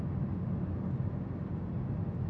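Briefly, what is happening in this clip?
A steady low rumble of noise with no clear tone, holding even throughout.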